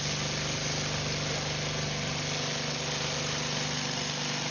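An engine running steadily at idle, with the hiss and splash of a strong water jet hitting the steel floor of an elephant transport truck.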